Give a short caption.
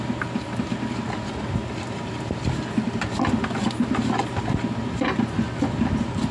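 Korean pancakes (jeon) sizzling in oil in frying pans, with scattered clicks and scrapes of a metal spatula and other utensils against the pans and the batter bowl, over a steady low hum.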